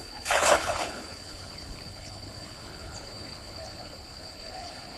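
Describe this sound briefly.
A thrown cast net landing on the water.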